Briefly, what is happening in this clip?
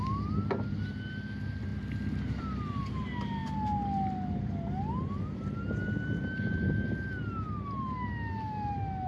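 A coast guard patrol boat's wailing siren, each cycle climbing quickly in pitch, holding briefly.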